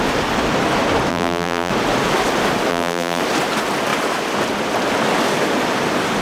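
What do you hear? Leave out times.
Rough water churning and breaking, with hull spray from boats running fast through it, and wind buffeting the microphone.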